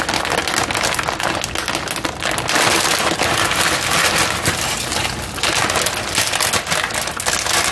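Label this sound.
plate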